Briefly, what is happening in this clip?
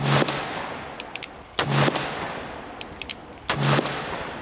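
Colt Cattleman single-action revolver with a 5.5-inch barrel firing black-powder loads (24 grains of Swiss 3F).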